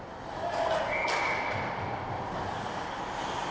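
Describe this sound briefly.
Ice hockey play on a rink: a steady hiss of skates scraping the ice.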